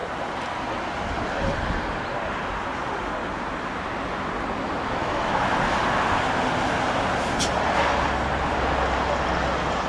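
Boeing 787 airliner's jet engines during a landing: a steady rush of engine noise that swells about halfway through as the jet comes down onto the runway and rolls toward the viewpoint.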